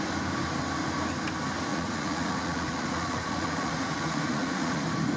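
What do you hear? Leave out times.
Porto Metro light-rail tram running along the track, heard from inside at the front.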